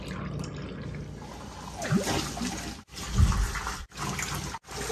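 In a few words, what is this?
kitchen tap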